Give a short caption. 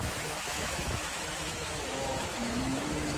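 Heavy rain falling, a steady hiss, with a faint low hum underneath.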